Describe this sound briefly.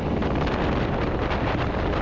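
Steady wind noise buffeting the microphone of a handlebar-mounted camera on a road bike riding at about 40 km/h.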